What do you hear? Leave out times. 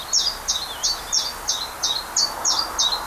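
Small songbird singing outdoors.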